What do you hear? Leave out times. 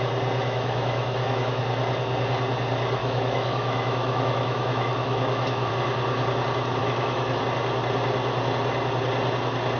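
Metal lathe running at about 1190 RPM with the power feed taking a cut on a stainless steel pin: a steady motor and gear hum.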